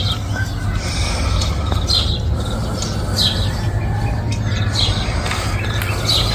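A bird calling over and over, short falling chirps every second or two, over a steady low hum.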